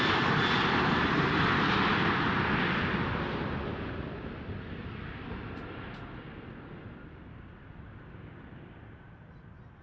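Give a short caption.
Boeing 737-800's CFM56-7B turbofan engines spooling up to takeoff thrust.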